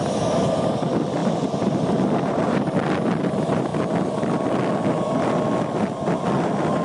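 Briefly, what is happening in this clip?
Zip-line trolley pulleys running along the steel cable, with wind rushing over the microphone.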